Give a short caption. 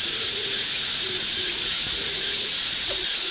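Steady high, hissing chorus of summer insects over a field.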